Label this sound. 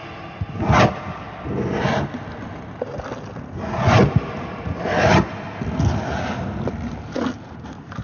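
scraping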